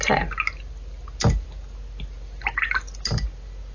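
A paintbrush rinsed in a ceramic water jar: small drips and swishes of water, with a few sharp taps of the brush against the jar, one about one and a half seconds in and another just past three seconds.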